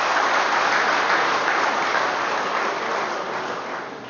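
Audience applauding steadily, the clapping easing off toward the end.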